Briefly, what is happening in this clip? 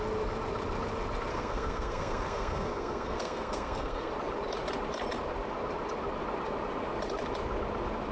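Riding noise of a Marti rental electric scooter: a steady rumble of small wheels over the paved cycle path.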